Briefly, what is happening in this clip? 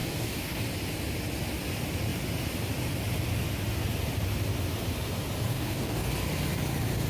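Steady rush of a swollen river pouring over a weir.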